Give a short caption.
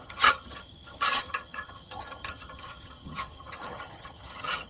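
Steel wire cable of a manual hand winch (come-along) being pulled out and handled.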